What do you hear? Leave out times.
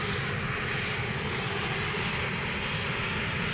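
Boeing 737's twin turbofan jet engines running as the airliner taxis close by, a steady loud jet noise.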